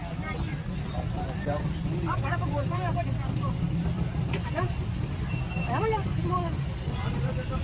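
Busy street-stall ambience: a steady low rumble under background voices, with a couple of sharp clicks, one about four and a half seconds in.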